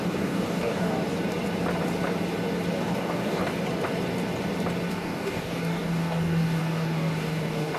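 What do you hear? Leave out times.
Cabin noise of a Boeing 737-800 taxiing, heard over the wing: the steady hum of its CFM56 engines at low thrust, with frequent light knocks and rattles as the wheels roll over the taxiway.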